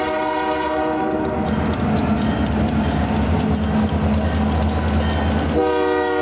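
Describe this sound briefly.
Canadian Pacific freight train passing close by, led by diesel locomotives whose horn sounds three long blasts, a chord of several tones, over the low throb of the engines. After the horn the covered hopper cars roll past with steady wheel rumble and clickety-clack on the rail joints.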